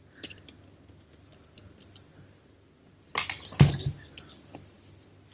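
Keystrokes on a computer keyboard typing a search: scattered light key clicks, with a louder clatter of keys and a thump about three to three and a half seconds in.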